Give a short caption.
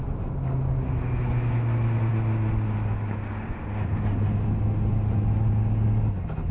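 Lotus Elan 26R's 2-litre aluminium-block four-cylinder engine pulling the car along, its note climbing and falling as it accelerates and eases off, with a few brief breaks in the note.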